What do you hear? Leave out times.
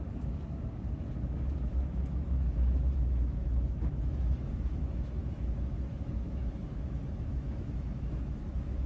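Tram running along its line, heard from inside: a steady low rumble of wheels on rails.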